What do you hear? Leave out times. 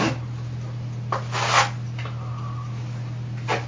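Drywall knife scraping and spreading joint compound along a ceiling seam, in several short strokes, over a steady low hum.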